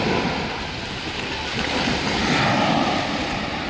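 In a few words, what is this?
sea waves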